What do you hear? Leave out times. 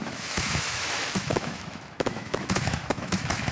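Aerial fireworks display.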